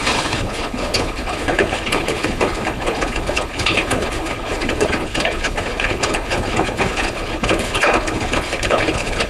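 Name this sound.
washing machine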